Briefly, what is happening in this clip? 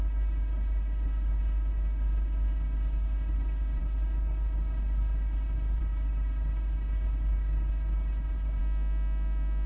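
Steady electrical mains hum, a low 50 Hz drone with a ladder of buzzing overtones, running unchanged without any other sound.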